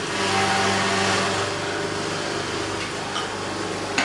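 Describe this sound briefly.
Electric juicer motor running steadily as kale and apple are pushed down its feed chute, with a couple of short knocks from the produce and plunger.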